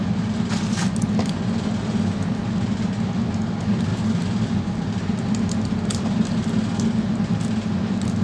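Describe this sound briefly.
Small scattered clicks and taps of fingers and tools working tape on a laptop motherboard.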